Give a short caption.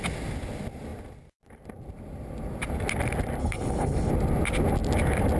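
Strong wind rushing and buffeting over a GoPro mounted on a kitesurfing kite in flight, with frequent sharp crackles.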